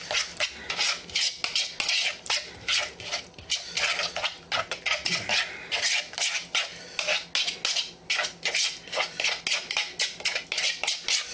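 A utensil stirring a thick mayonnaise and barbecue sauce mix with chopped onion and pepper in a plastic mixing bowl, clicking and scraping against the bowl's sides in a fast, uneven run of strokes.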